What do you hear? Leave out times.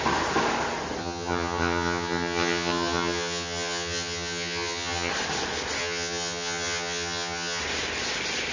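Hand sanding of a Ford Explorer's front fender: sandpaper rubbed over the paint and bare-metal patches in quick back-and-forth strokes, over a steady low hum.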